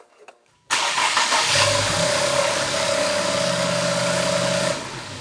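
A 2021 Infiniti Q50's 3.0-litre twin-turbo V6 is cranked by the starter from about half a second in, catches and runs for about three seconds, then stops and fades out. The car has a hard-start problem with a P0335 crankshaft position sensor code.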